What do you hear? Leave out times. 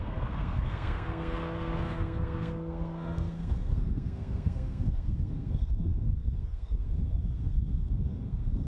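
Audi S4 Avant's supercharged 3.0 V6 accelerating hard from a standing start.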